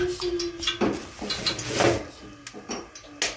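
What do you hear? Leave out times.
Eggs frying in hot oil in a pan.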